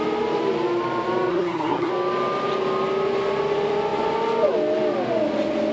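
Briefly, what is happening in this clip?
Karosa B931 city bus pulling away, heard inside the cabin.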